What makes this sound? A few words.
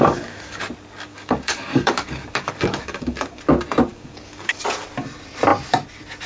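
whistling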